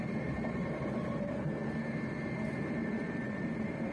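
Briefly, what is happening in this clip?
ScotRail train's traction motors heard from inside the carriage: a steady whine over continuous rumbling running noise, which the uploader ties to the wheels slipping.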